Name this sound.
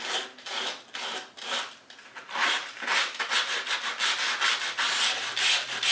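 sandpaper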